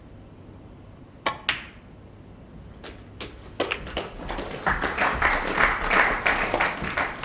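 Snooker balls clicking: a sharp click of the cue tip striking the cue ball and the cue ball hitting the black about one and a half seconds in, with a few lighter ball clicks a little later. From about five seconds in, the audience applauds the pot.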